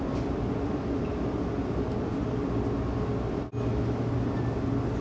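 Steady low mechanical hum of room or lab ventilation, cut by a very brief gap about two thirds of the way through.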